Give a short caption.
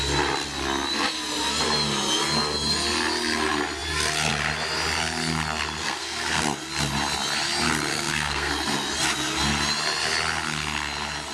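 Electric T-Rex 600E RC helicopter flying aerobatics: the rotor's buzz and a high motor whine rise and fall in pitch again and again as it throws itself through manoeuvres.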